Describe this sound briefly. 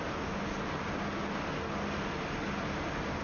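Steady engine and road noise inside an intercity coach cabin cruising at highway speed.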